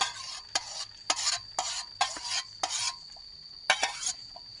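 A spoon scraping and knocking around the inside of a metal cooking pot, about two strokes a second, easing off about four seconds in, as a noodle-and-egg batter is scooped out into a frying pan. The batter sizzles faintly in the hot oil.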